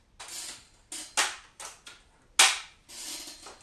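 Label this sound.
air rifle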